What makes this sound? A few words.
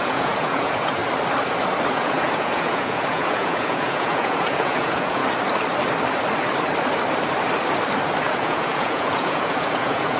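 stream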